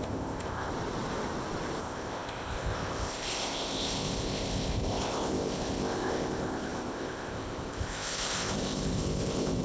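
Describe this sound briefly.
Gentle surf washing in over wet sand, with wind buffeting the microphone throughout.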